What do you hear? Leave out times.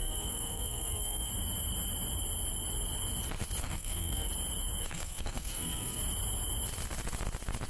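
Steady, high-pitched chirring of night insects, with a few short handling noises.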